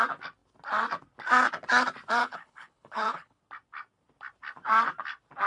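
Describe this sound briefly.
Duck quacking.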